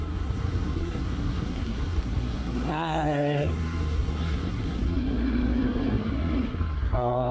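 Zongshen Cyclone RX1 motorcycle riding at a steady cruise: a steady engine hum under wind and road noise, heard from the rider's seat.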